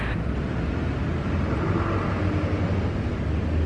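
Steady low rumble of outdoor background noise, with a faint held hum in the middle.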